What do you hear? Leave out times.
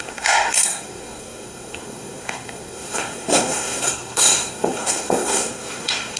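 Scattered metallic clinks and clicks of a socket and ratchet wrench being fitted onto a banjo bolt on a motorcycle's hydraulic clutch slave cylinder, about a dozen separate knocks with short pauses between them.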